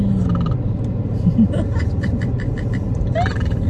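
Steady low road and engine rumble inside a moving car's cabin, with short bursts of laughter and voice from the passengers over it.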